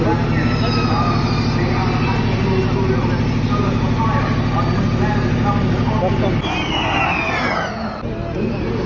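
A steady low mechanical drone that cuts off about six and a half seconds in. Then a Formula E electric race car passes, its motor whine high and falling in pitch.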